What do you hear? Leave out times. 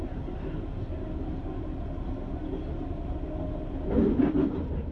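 Detroit People Mover car (UTDC ICTS Mark I, linear induction motor propulsion) running along its elevated track, heard from inside the car: a steady rumble of steel wheels on the rails with a motor hum.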